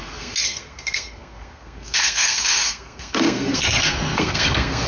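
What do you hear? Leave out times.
Close-up handling sounds of small household products and their packaging: irregular taps, clicks and rustles.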